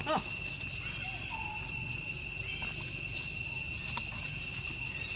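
Insects chirring steadily in a high, unbroken drone, with two quick sharp sounds right at the start.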